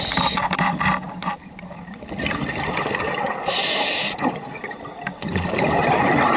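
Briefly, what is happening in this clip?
Scuba diver breathing through a regulator underwater.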